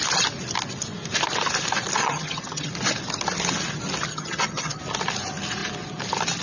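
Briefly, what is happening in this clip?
Gritty sand-clay chunks being squeezed and crumbled by hand in water.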